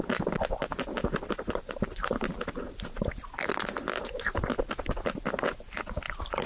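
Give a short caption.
Close-miked chewing and crunching of chocolate desserts, with many quick, irregular crisp cracks and soft mouth sounds.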